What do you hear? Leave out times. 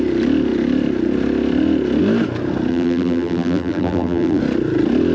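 KTM dirt bike engine running under way on a dirt trail, the throttle rising and easing off.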